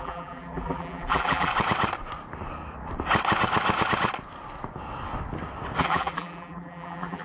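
Airsoft rifle firing three bursts on full auto, about eleven shots a second: a short burst, a longer one, then a very short one near the end.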